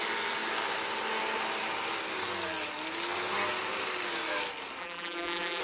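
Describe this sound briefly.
Electric angle grinder grinding a steel knife blade, a loud rasping grind whose motor pitch sags and recovers again and again as the disc is pressed into the steel.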